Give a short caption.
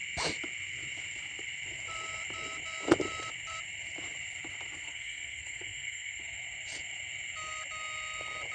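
Night chorus of small frogs and insects calling after rain: a steady high-pitched shrill, with a lower pulsing call that starts and stops several times.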